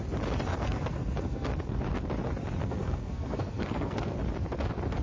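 Strong wind buffeting the microphone aboard a boat at sea, in irregular gusts over a steady low rumble.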